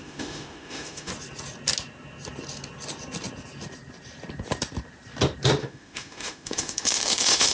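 Foil wrapper of a Topps Chrome baseball card pack being opened with scissors, crinkling and tearing. A few faint clicks and handling noises come first, and the loud crinkling starts about six and a half seconds in.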